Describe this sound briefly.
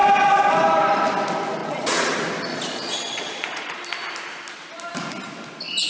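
A basketball bouncing on a wooden sports-hall floor during a game, with players' voices and the reverberation of a large hall.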